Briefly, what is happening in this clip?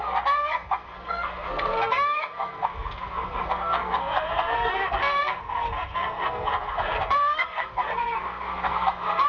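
Chickens clucking in a dense, continuous chatter, with rooster crowing, and a low steady hum underneath.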